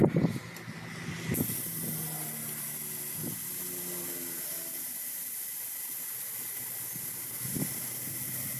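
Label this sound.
compressed air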